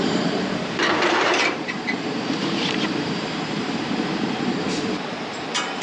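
Camp stove burner running with a grilled ham and cheese sandwich frying in the pan, a steady rushing hiss. About a second in there is a brief louder burst of noise, and near the end a few light clicks.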